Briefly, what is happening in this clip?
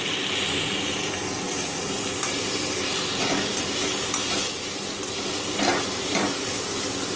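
Pumpkin chunks and sprouted chickpeas frying in oil in a metal wok.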